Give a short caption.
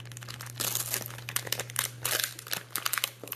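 Foil Pokémon trading-card booster pack wrapper being torn open and crinkled by hand: many quick, irregular crackles and rips, over a steady low hum.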